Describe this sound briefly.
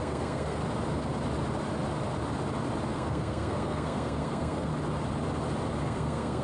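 Ocean surf breaking and washing up the beach in a steady, continuous rush, with a faint low hum underneath.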